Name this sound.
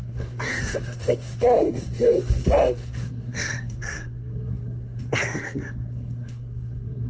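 baby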